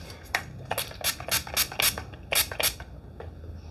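Hairspray being sprayed onto hair in a quick series of about eight short hissing bursts.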